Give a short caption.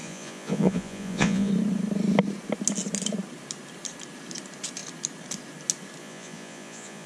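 Small plastic and metal RC shock parts being handled and set down on a paper manual.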